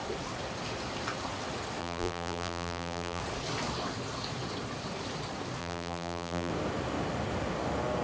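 Steady rush and splash of water in a hot-spring bath. About six seconds in it steps louder into the churning of a jet bath's underwater jets.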